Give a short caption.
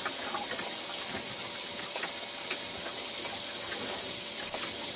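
A steady motor hum with a hiss, with faint scattered clicks over it.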